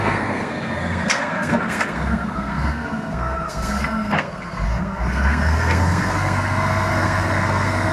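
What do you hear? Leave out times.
Caterpillar 980C wheel loader's diesel engine working under load, revving up and down so its pitch rises and falls again and again as it pulls and carries a large log.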